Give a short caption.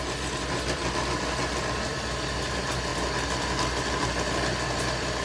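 Wood lathe running steadily with a machine hum while a lac stick and a burnishing strip are pressed against the spinning wooden cot leg, adding a rubbing friction noise.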